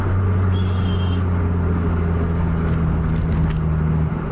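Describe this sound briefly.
Vehicle engine droning at a steady road speed with tyre and road noise, heard from inside the cabin.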